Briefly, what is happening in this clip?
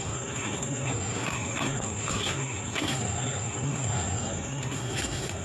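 Large knife blade hacking into the base of a bamboo shoot.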